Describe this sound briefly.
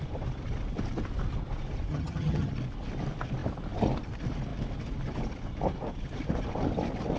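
Honda CR500's single-cylinder two-stroke engine running along a rocky trail, with wind buffeting the microphone.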